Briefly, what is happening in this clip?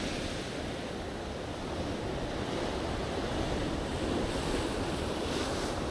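Ocean surf washing steadily against the rocks, with some wind on the microphone.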